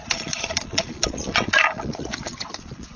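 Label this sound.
sea urchin shell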